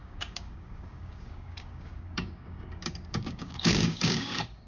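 A few light clicks of a socket being handled, then a cordless driver with a 14 mm socket runs in two short bursts near the end, spinning off the nut that holds a windshield wiper arm.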